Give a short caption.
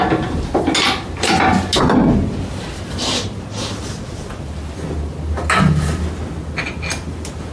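Irregular metal clunks and rattles from an engine hoist's chain and a diesel engine being worked loose from its mounts and bell housing.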